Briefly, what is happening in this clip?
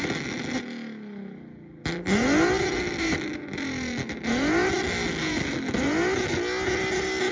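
Infiniti car engine with an aftermarket exhaust revved hard over and over.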